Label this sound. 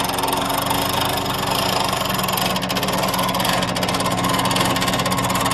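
sawmill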